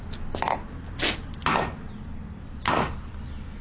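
Ball-peen hammer striking the end of a steel grade 8 bolt set in a wooden block, deliberately smashing its threads. About six sharp metal-on-metal blows come at uneven spacing, four of them loud, over a steady low hum.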